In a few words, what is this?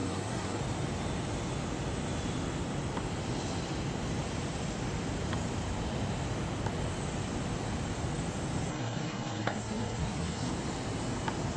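jet engine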